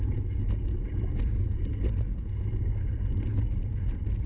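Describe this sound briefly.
Riding noise from a cyclocross bike being raced over rough ground: a steady, loud low rumble of wind on the onboard camera's microphone, with the bike rattling and a few sharp knocks.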